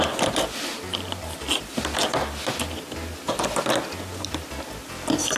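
Faber-Castell Pitt Artist brush pens being handled: plastic marker pens picked up, shifted and set down, making a scatter of light clicks and taps against each other and the table.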